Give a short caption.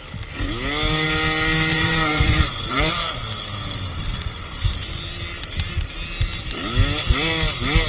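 A small automatic two-stroke motocross bike's engine heard on board as it is raced around a dirt track. Its pitch climbs and falls again and again as the throttle is opened and eased off through corners and jumps. Wind rush and knocks from the rough track are also heard.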